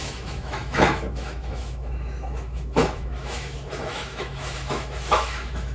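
Kitchen handling noises from someone moving about off to the side: three short, sharp knocks roughly two seconds apart, like cupboard or fridge doors and items being set down, over a steady low hum.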